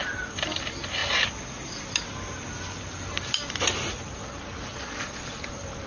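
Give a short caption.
Metal spoon clinking sharply against a glass bowl a few times.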